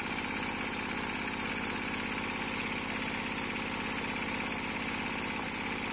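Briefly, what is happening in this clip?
Single-cylinder engine of a Landmaster two-wheel tractor running steadily, belt-driving a portable sawmill's spinning circular saw blade.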